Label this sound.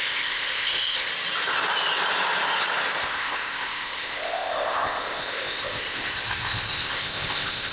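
train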